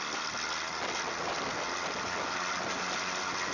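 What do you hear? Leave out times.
Cessna 182's engine and propeller going from low power up to takeoff power.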